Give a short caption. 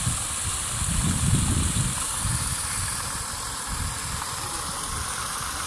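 Solar-powered paddle wheel aerator churning pond water: a steady hiss of splashing spray from the turning paddle wheel.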